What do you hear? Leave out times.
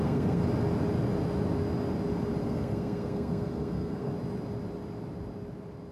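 Airliner cabin drone: a steady engine and air hum with a held low tone.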